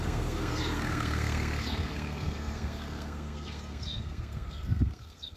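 Water poured from a pot into a bird-water basin, splashing with a low rumble that fades near the end, and a thump about four and a half seconds in. A bird repeats a short high falling call about once a second.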